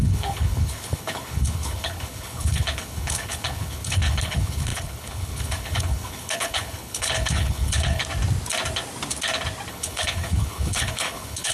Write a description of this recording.
Leave the cabin on a bitterly cold 5am in the San Juan Islands (Washington). Walk toward the dock, stopping at a loose metal sign. Surprise a sleeping blue heron. Step on a loose board. End on the dock to the gamelan chorus of sailboat riggings in the wind.